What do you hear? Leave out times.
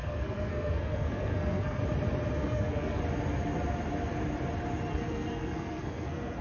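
NS intercity electric train running past the platform.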